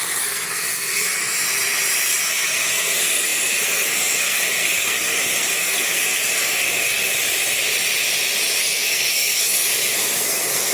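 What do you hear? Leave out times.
Turbine-powered radio-controlled scale model Bell 412 helicopter flying low and setting down. A steady high turbine whine runs over the noise of the rotors.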